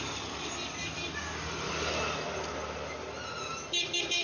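Street traffic noise, then near the end a vehicle horn beeps in a rapid series of short blasts.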